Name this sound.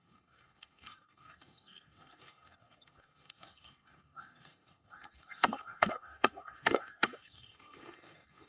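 animal calls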